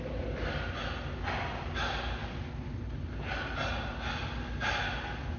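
A man's sharp, breathy exhalations, repeated roughly once a second as he throws shadow-boxing punches, over a steady low hum.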